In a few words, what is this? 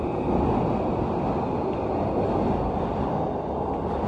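station ambience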